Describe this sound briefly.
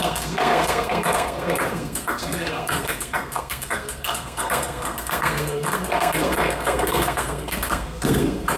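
Table tennis balls being hit in a multiball drill.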